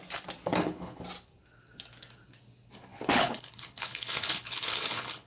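Packaging being handled as a hard drive is taken from its cardboard box: a few soft rustles, a sharp knock about three seconds in, then a couple of seconds of crinkling and rustling.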